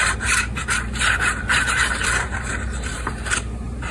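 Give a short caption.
Glue being spread along the back of a paper cover piece: the applicator scratches and rubs steadily across the paper.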